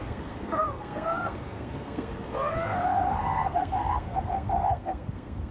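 Young male elephant seals sparring and calling: two short wavering calls about half a second in, then a longer call about two and a half seconds in that breaks into a quick run of short pulses. Steady surf wash underneath.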